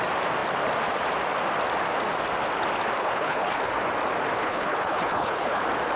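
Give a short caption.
Steady rush of the Grand River's current flowing past the bank.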